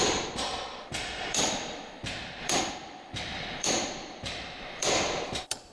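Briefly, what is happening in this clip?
A hammer striking an iron bolt that fastens a forged iron fitting to a wooden hull.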